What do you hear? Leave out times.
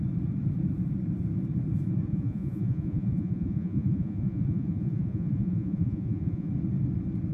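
Steady low rumble of an airliner in flight heard from inside the passenger cabin: jet engine noise and rushing airflow, even and unchanging.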